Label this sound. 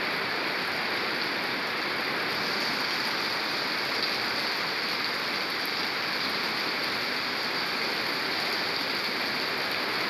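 rain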